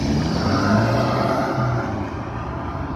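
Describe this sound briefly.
Several cars accelerating past one after another, their engines revving up and dropping back repeatedly.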